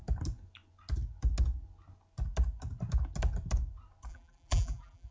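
Computer keyboard typing: quick runs of keystrokes with short pauses between them, then a single harder keystroke about four seconds in.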